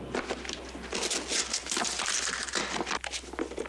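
A pencil scrawling a signature on paper: an irregular run of short, faint scratching strokes.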